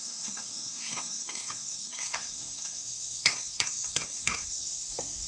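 Sharp metallic clicks and taps from a hand tool working the rear axle and chain adjusters of a BMW F850GS, four louder ones in quick succession a little past halfway. Under them is a steady high hiss of insects.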